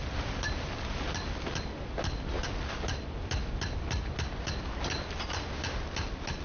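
A quick series of sharp clicks or light knocks, about three a second and coming a little faster towards the end, over a steady rustle while nylon tent fabric is handled and spread out.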